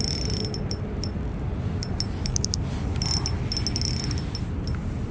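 Steady low rumble of wind on the microphone under a faint steady hum, with several short bursts of rapid high-pitched clicking.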